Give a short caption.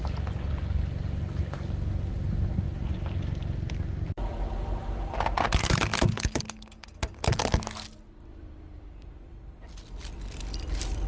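Car engine running with a steady low hum while a tyre rolls onto objects, giving scattered sharp cracks.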